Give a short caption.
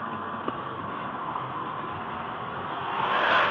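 Steady engine and tyre noise of a car cruising at about 80 km/h on a highway, picked up inside the car by a dashcam.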